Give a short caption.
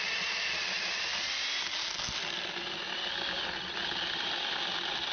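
A 24 V battery-powered 6-inch mini chainsaw runs without a break, its electric motor whining with the chain cutting through an old cedar limb. The whine wavers a little in pitch under load.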